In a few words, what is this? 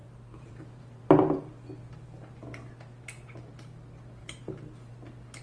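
mug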